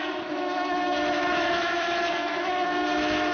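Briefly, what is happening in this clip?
Open-wheel single-seater race car engines running at high revs as the cars pass, several overlapping engine notes whose pitch steps up and down repeatedly through the corner.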